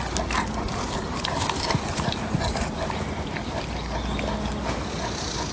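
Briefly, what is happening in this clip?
German Shepherd dog chewing an apple: faint, irregular crunching and wet chomping clicks.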